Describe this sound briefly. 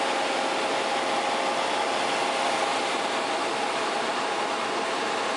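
Hitch-feed die-cutting press running: a steady mechanical hum with a constant whine.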